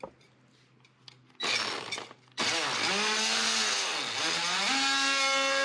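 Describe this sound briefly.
Oscillating multi-tool cutting along the bottom of a wooden baseboard.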